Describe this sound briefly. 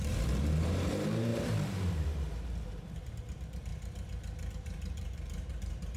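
Air-cooled VW Type 1 flat-four engine, about 2 litres (90.5 mm bore × 78.5 mm stroke) with a W130 camshaft and Weber 48 IDA carburettor, running through a stainless Sebring-style exhaust.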